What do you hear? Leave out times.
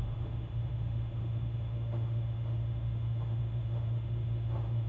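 Wind on an outdoor webcam microphone.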